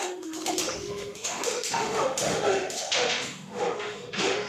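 A Cane Corso vocalizing in a run of short, uneven sounds, several a second.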